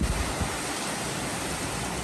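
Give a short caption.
Heavy tropical rain pouring steadily, a dense even hiss of downpour on leaves, pavement and roofs.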